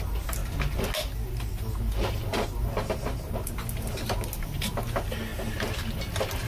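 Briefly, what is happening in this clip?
Irregular sharp clicks and small knocks of hard objects being handled.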